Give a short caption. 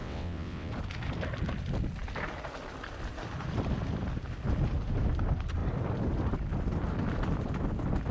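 Wind buffeting the microphone over the continuous rattle, clatter and tyre crunch of a mountain bike being ridden over a rough, technical trail.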